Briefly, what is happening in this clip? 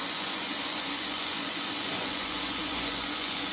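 Vertical band sawmill running steadily, its blade cutting lengthwise through a teak log.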